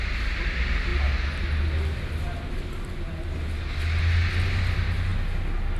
Dialogue among high school students, Traffic Sound, Mobile voice, Binaural recordings, Zoom H4n+ Soundman OKM II